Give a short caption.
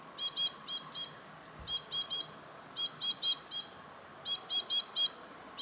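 A small songbird calling over and over: short, high chirps in quick groups of two to four.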